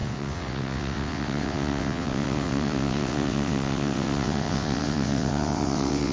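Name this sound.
race car engines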